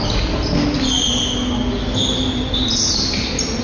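Volleyball rally on an indoor gym court: a ball strike at the very start, then several short, high squeaks of sneakers on the court floor, over a steady low hum.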